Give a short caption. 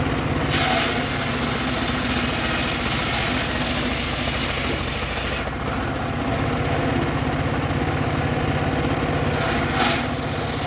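Engine-driven mobile circular saw ripping weru-wood boards lengthwise. The engine runs steadily under the hiss of the blade cutting through the wood.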